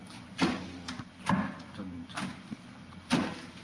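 Arms and hands striking the wooden arms and trunk of a Wing Chun wooden dummy: an irregular series of sharp wooden knocks, about six in four seconds, the hardest about half a second in and just after three seconds.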